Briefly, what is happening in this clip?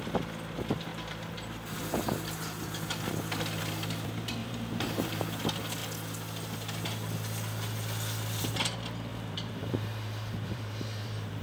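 JCB 8016 CTS mini excavator's diesel engine running steadily as the machine tracks and moves its arm.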